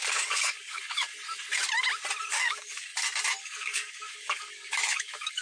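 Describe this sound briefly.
Stainless-steel deep fryer parts and wire baskets being handled during unpacking: irregular bursts of metal clinking and rattling, mixed with cardboard packaging being moved.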